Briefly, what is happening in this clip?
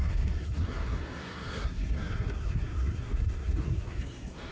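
Water trickling steadily.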